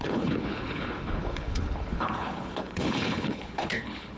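Several sharp bangs and pops of weapons fire at an irregular pace, the loudest about three seconds in, over the noisy background of a street confrontation.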